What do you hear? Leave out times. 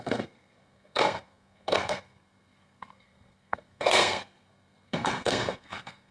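Plastic toy pieces and a cardboard box being handled: irregular knocks and clatter of hard plastic parts.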